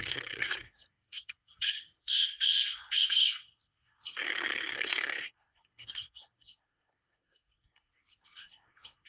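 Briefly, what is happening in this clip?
Black francolin calling.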